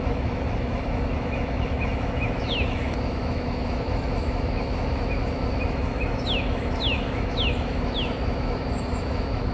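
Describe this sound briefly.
Outdoor ambience: a steady low rumble under a faint high, even hiss.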